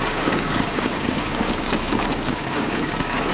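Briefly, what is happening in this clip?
Ice cream factory machinery running steadily: a constant mechanical hum with a busy patter of small clicks and rattles.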